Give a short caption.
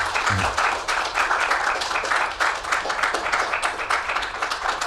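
Audience applauding, a dense, even patter of many hands clapping that goes on steadily throughout.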